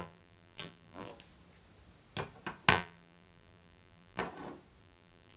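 Plastic Lego pieces clicking as they are pulled apart and handled: about seven short, sharp clicks at uneven spacing, the loudest a little past two and a half seconds in.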